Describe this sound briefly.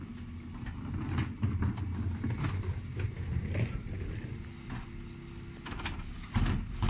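Dennis Elite 6 refuse lorry's engine running steadily while its Terberg bin lift raises and tips wheelie bins, with clattering and heavy knocks as bins strike the lift.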